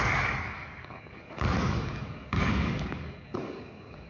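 Basketball dribbled on a hardwood gym floor: four bounces about a second apart, the first the loudest, each echoing in the large hall.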